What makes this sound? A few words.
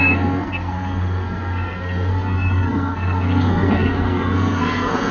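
excavator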